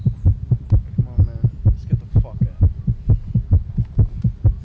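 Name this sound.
thumping beat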